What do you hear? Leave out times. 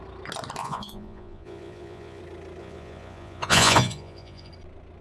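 A car tyre rolling onto ceramic cups and crushing them: several sharp cracking and shattering breaks.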